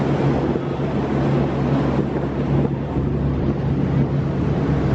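Tour boat's engine running with a steady low drone under a constant rush of wind and water noise.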